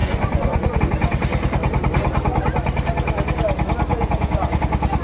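An engine idling with a steady, fast, even chugging beat, with faint voices talking in the background.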